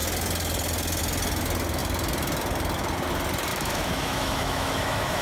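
Cummins diesel engine in a Kenworth T680 idling steadily, run so that a fuel-line leak can be found. Its deep low drone weakens about one and a half seconds in.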